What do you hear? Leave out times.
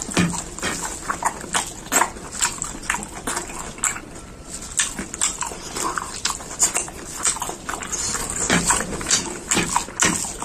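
Close-miked chewing and lip-smacking of a person eating pork curry and rice by hand, with crisp bites of raw cucumber and green chili: a constant run of wet smacks and clicks.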